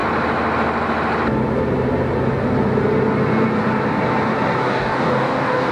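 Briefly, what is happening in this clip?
Vervaet Beet Eater 925 self-propelled sugar beet harvester working.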